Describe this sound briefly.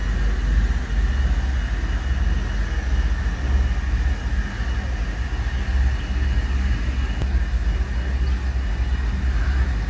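Wind buffeting the microphone: a loud, steady low rumble that flutters and swells in gusts.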